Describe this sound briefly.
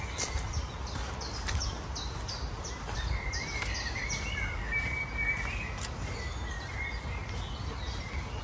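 Woodland birdsong: several birds singing in short high chirps and warbling phrases, over a steady low rumble.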